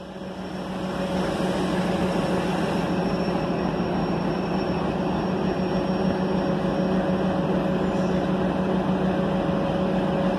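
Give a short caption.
Goods train hauled by twin WAG5 electric locomotives approaching and drawing alongside: a steady hum over a rumbling rail noise.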